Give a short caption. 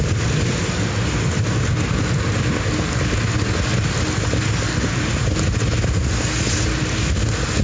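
Steady low rumble of riding through city traffic: road and wind noise on a phone's microphone, with the sound of cars driving alongside.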